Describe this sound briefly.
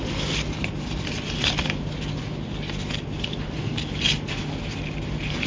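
Paper rustling and crinkling as a folded instruction leaflet and card insert are handled and unfolded, with a few scattered light clicks and taps, over a faint steady low hum.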